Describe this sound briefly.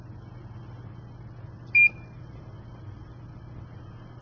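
IVAC PCAM PCA syringe pump being set up.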